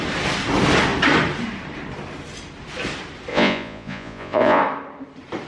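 Cleanup handling noises: plastic garbage bags rustling as they are picked up, with several sharp knocks and clatters, the loudest a little after four and a half seconds in.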